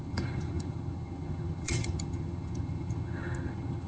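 Pliers and a metal jump ring being handled while threaded through rubber O-rings and beads: a few faint light ticks and one sharp click about two seconds in, over a steady low hum.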